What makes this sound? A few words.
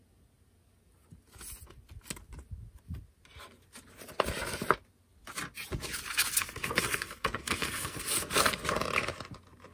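paper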